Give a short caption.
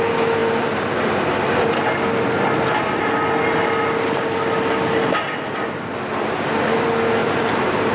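Heavy demolition excavator working, a Cat 374F with its Cat C15 diesel engine running under load and a steady hydraulic whine that swells and fades.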